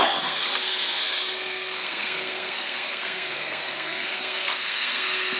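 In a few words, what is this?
drill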